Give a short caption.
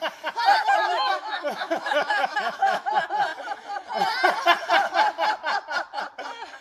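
A group of people laughing together, many voices overlapping in quick, pulsing bursts. This is deliberate group laughter in a qigong laughing exercise.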